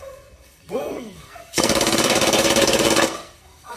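A rapid burst of automatic gunfire lasting about a second and a half, starting a little before the middle. A short cry that rises and falls in pitch comes just before it.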